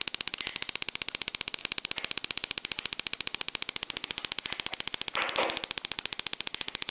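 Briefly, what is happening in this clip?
Small speaker driven by an NE555 timer oscillator on a breadboard, giving a rapid, even train of clicks.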